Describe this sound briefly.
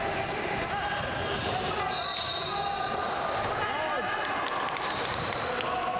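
Basketball game in play on a hardwood gym floor.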